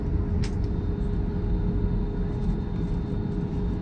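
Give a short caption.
Airliner cabin noise: a steady low rumble of engines and airflow with a constant hum running through it.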